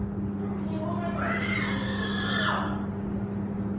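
A single long, drawn-out call in the background, lasting nearly two seconds. It rises in pitch, holds, then falls, over a steady low hum.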